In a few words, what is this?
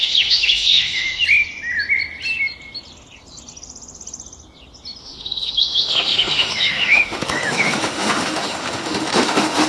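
charcoal pouring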